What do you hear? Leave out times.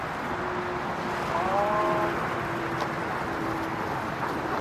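Steady outdoor background noise, an even rushing haze like distant traffic.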